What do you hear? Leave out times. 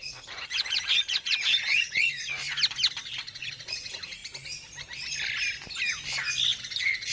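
Javan mynas (jalak kebo) calling noisily: many harsh squawks and chattering notes overlapping, thinning out for a moment now and then. This is a lure recording, played to draw wild mynas in.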